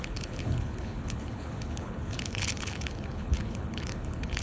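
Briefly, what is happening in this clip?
A one-month-old wolfdog puppy chewing and gnawing a plush toy close up.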